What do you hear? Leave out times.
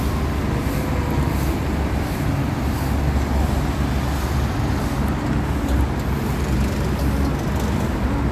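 Steady road traffic: cars and motorcycles driving past, their engines and tyres making a continuous rumble.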